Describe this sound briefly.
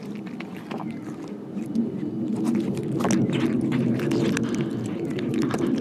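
Cats chewing and crunching carp and dry cat food right next to a small microphone on the bowl.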